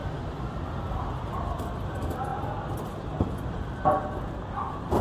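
Street traffic running steadily, with a few short knocks and a louder thump near the end.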